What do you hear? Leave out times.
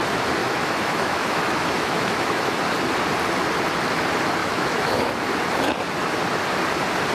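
Running water of a stream rushing steadily, loud and unbroken.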